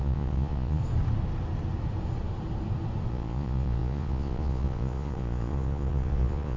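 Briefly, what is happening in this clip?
Steady low rumble of engine and road noise inside the cabin of a moving passenger van.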